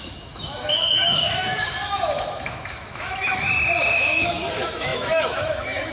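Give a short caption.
Basketball game sounds in an echoing gym: a ball bouncing on the hardwood floor, footsteps and indistinct shouting from players and spectators.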